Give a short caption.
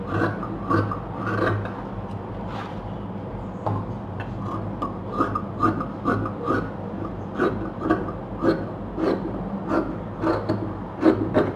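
Large fabric shears cutting through blouse cloth on a wooden table.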